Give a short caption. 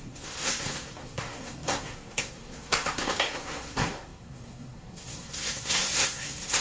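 Cardboard hockey card box being opened and its packs taken out and handled.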